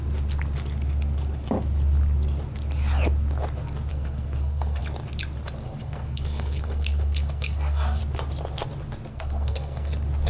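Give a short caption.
Close-miked chewing of a mouthful of dahi puri, with many short mouth clicks over a steady low pulsing.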